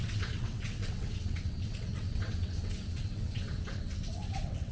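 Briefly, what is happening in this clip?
Monsoon rain falling steadily, a continuous hiss broken by irregular drips and splatters, over a steady low rumble.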